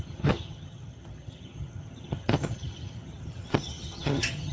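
Steady rain falling over the rooftops, with a few sharp knocks cutting through it, the loudest about half a second in.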